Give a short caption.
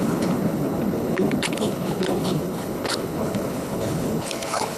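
Scattered small clicks and scrapes of hand work on the piping.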